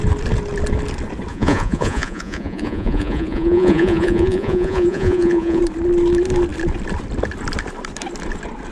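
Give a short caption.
Joyor Y6S electric scooter riding a rough sandy forest track: a whine from the motor that rises in pitch in several pushes of acceleration, over a steady rumble and rattle with occasional sharp knocks.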